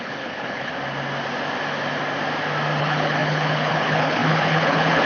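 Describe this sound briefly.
Class 222 Meridian diesel multiple unit pulling away from a station platform, its underfloor diesel engines working under power, the sound building steadily.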